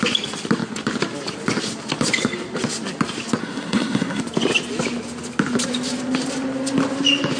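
Basketball bouncing as it is dribbled on a hard court: sharp single bounces about every half second, unevenly spaced.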